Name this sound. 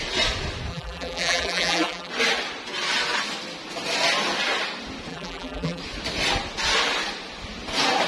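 brush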